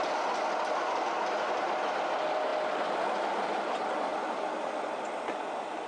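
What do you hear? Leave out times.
BR Class 45 'Peak' diesel locomotive D123, its Sulzer engine running with a steady hum as it approaches hauling a train of coaches.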